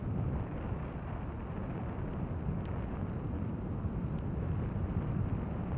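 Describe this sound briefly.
Steady wind rush on the microphone of a bicycle-mounted camera, mixed with the rolling noise of bike tyres on an asphalt path, with a few faint ticks.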